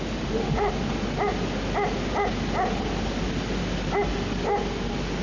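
A dog barking: seven short, high yaps, five in a quick run and then two more that are the loudest, over a steady background hiss.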